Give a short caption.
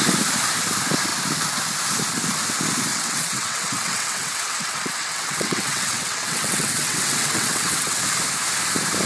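Wind buffeting the microphone of a camera carried by a moving skier, in irregular low gusts over a steady hiss of skis sliding on packed snow.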